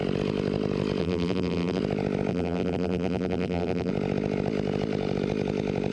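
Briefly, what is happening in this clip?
A chainsaw, the Stihl 500i, cutting through a thick cedar trunk at full throttle, its pitch sagging and recovering a few times as the bar loads in the cut.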